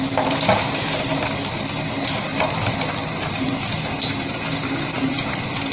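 Small splashes and trickles of water as hands wash a hamster in a shallow bowl of water: a few light splashes and a louder one near the end, over a steady hiss.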